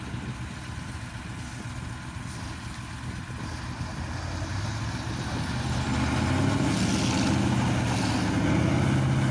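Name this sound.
truck engine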